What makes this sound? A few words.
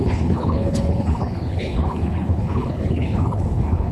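animal calls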